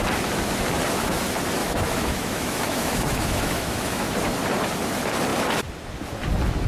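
Storm wind blowing through a boat shelter's plastic sheeting: a loud, dense hiss with repeated flaps of the sheeting. About five and a half seconds in it cuts to lower, gusty wind buffeting the microphone.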